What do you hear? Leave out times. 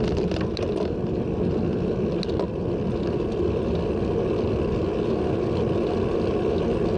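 Steady wind and road rumble picked up by a handlebar-mounted action camera on a road bike climbing at about 21 km/h, with a few sharp clicks and knocks scattered through.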